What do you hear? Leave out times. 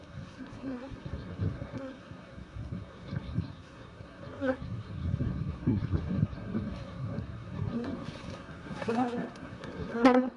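A swarm of honeybees buzzing around a hive box as it is being hived, a steady hum with single bees buzzing louder as they pass close now and then.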